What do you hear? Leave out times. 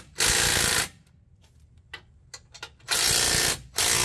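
Cordless power driver running the winch mounting bolts into their nuts in a series of short bursts, with light clicks of hardware being handled between them.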